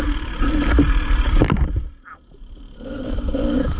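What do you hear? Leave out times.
Dirt bike engine revving up and down as the bike is ridden over a rough trail, with clatter from the bike over rocks and roots.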